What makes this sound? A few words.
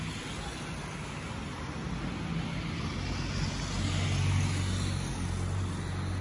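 jet airliner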